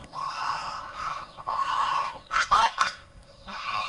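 Domestic white geese honking, a series of about five calls, with a harsher, louder burst about two and a half seconds in.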